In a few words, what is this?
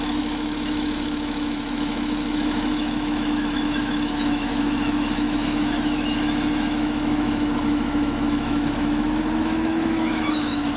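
armoured vehicle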